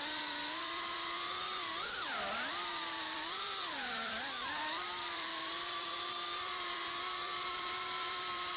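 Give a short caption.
Whine of a GEPRC CineLog35 FPV cinewhoop's brushless motors and ducted propellers in fast flight, the pitch rising and falling with the throttle. The pitch drops sharply several times where the throttle is chopped.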